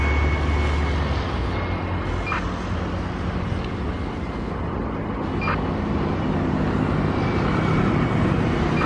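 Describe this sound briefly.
Boeing 737 jet engines heard at a distance as the airliner lands.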